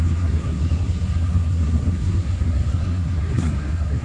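Motorcycle engine running steadily, picked up close from the bike itself.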